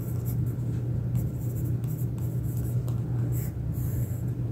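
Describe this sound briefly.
Derwent Graphitint pencil writing on sketchbook paper: a soft, steady scratching of the lead across the page, with a steady low hum underneath.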